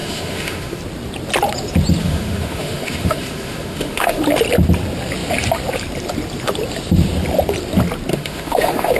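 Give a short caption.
Paddling a skin-on-frame canoe.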